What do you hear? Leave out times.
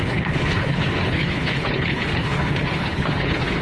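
Steady low rumble of a car's engine and tyres heard inside the cabin while driving, with irregular light ticks of drops striking the windscreen as the wipers run.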